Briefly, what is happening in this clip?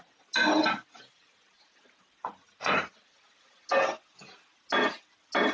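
Metal tongs knocking against a frying pan while lifting pasta: about seven separate clanks, each ringing briefly, at irregular intervals.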